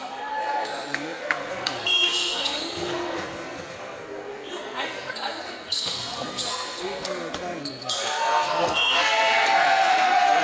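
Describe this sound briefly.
Indoor volleyball play in a large echoing gym: the ball being struck, sneakers squeaking on the hardwood court, and players and spectators calling and shouting.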